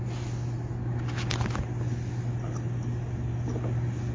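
A few faint clicks and taps of the small folding metal camping stove being handled, its pot-support arms being moved, over a steady low hum.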